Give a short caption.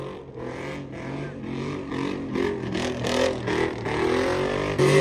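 Pickup truck engine revving hard and falling back again and again, with tires spinning and squealing through smoky burnout donuts.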